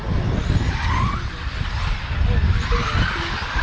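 Electric 4WD RC buggies racing: brushless motors whining up in pitch about a second in and again near three seconds, over a steady noisy rush.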